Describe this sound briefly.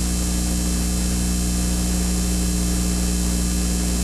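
Steady low electrical hum with a layer of hiss over it; nothing else happens.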